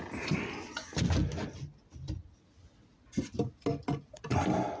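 Handling noise from a hand-held phone: a few short knocks and clicks with rustling, and a near-quiet stretch in the middle.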